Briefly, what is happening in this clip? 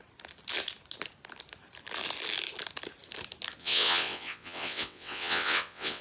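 Foil booster-pack wrapper crinkling and tearing open, with small rustles of cards being handled.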